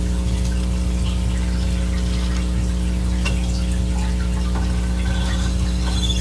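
Steady electric motor hum from the peeper prop's drive mechanism as it raises and lowers the skull, with a few faint clicks and small squeaks near the end.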